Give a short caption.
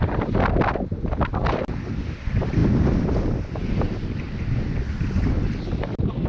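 Wind buffeting the microphone: a loud, low rumble that rises and falls in gusts.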